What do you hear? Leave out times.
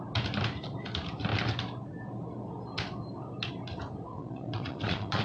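Computer keyboard being typed on.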